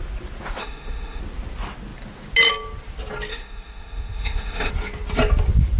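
A single sharp, ringing clink about two and a half seconds in, among faint small knocks and rustles.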